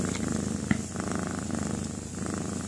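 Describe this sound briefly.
A domestic cat purring quietly and steadily in an even, repeating pulse as it settles to nap.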